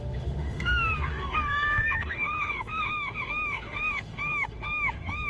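A gull calling: a few drawn-out cries about a second in, then a fast run of short, arched yelping notes, about three a second, over a low rumble of wind and surf.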